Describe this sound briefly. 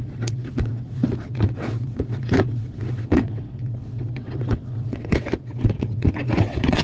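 VHS tapes and their plastic clamshell cases being handled: a string of plastic clicks, knocks and rustles as a case is opened and a cassette lifted out.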